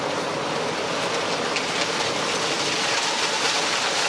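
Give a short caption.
A demolition excavator's hydraulic crusher jaw is breaking up a concrete wall. Concrete crunches and rubble clatters down in a dense, steady racket, with a few sharper cracks.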